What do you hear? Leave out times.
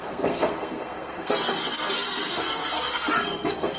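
Diesel railcar running over points and rail joints, its wheels clacking.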